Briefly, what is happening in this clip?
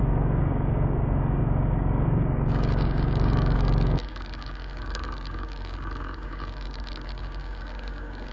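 Motorcycle engine running steadily at low riding speed, with wind rumble on the bike-mounted microphone.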